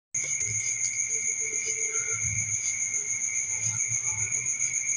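Crickets trilling without pause in the background: a continuous high, finely pulsing chirr, cutting in just after a brief drop-out at the start, with a faint low murmur underneath.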